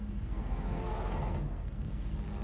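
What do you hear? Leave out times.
Steady low engine rumble with a constant hum.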